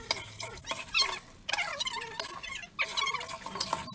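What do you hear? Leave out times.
Flat metal spatula stirring and scraping thick amla pulp across the bottom of a large iron wok as it fries in ghee, in irregular scrapes with short squeaks of metal on metal.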